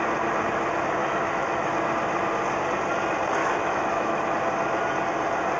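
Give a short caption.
Utility boom truck's engine idling steadily.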